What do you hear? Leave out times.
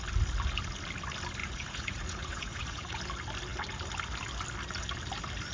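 Water trickling and dripping steadily into a garden koi pond, a continuous splashing hiss with many small drips.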